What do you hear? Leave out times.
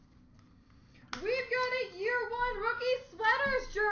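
Foil hockey card pack wrappers being torn open and crinkled, with cards shuffled in hand, in crackling bursts with short pauses.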